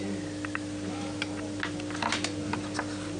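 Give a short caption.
A few light clicks and taps from handling metal TV parts on the bench.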